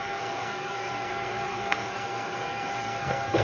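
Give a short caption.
TIG welding on thin sheet steel: a steady arc hiss with a constant hum, broken by a few sharp clicks.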